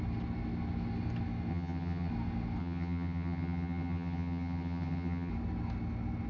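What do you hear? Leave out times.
Boeing 767-300ER jet engines running at high power during the climb just after liftoff, heard from inside the cabin: a steady rumble with several steady tones over it.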